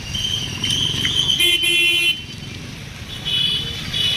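A vehicle horn honks once for under a second, over the low running of passing road traffic.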